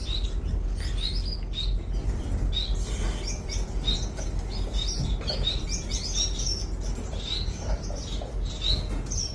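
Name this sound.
finch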